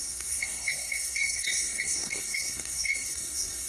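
Chalk writing on a blackboard: a few faint taps and a run of short, high squeaks, about eight in under three seconds.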